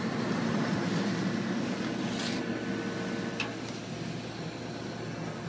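Steady mechanical hum of a powered-up Okuma & Howa Millac 438V CNC vertical machining center standing idle, its axes not moving. A sharp click at the very start as a hand knocks the machine's sheet-metal cover.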